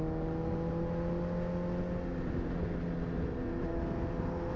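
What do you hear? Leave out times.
Suzuki sport bike engine running at highway cruising speed, heard from the rider's seat over steady wind rush.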